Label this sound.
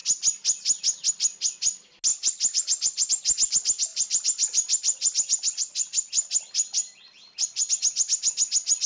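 sunbird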